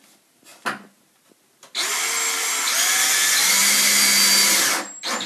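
Yellow DeWalt cordless drill running for about three seconds, driving a screw through a metal hinge into a wooden beam, its motor pitch shifting as it runs. It stops abruptly, and a few light knocks and clicks follow.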